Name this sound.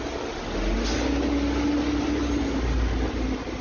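bus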